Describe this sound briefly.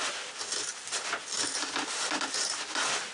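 Scissors cutting through the edge of a thick woven carpet runner: a quiet, irregular run of short snips as the blades close through the pile.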